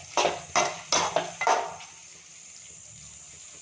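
Perforated steel ladle clanking and scraping against a metal kadai as a thick vegetable mixture is stirred: about six quick knocks in the first two seconds, then the stirring stops and only a faint steady low hum remains.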